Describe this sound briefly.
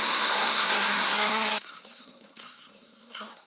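A countertop blender runs in four bursts with short stops between, grinding soaked cashews with water into a smooth cream. In the last and longest run.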